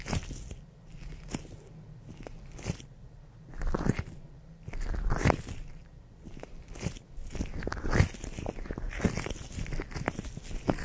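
Close-miked ASMR ear triggers: irregular crunchy, crackling scratches and clicks right at the microphone, coming in uneven strokes and swells.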